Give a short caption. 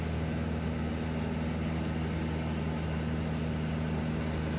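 Cessna 152's four-cylinder Lycoming O-235 engine and propeller droning steadily in cruise, heard from inside the cabin.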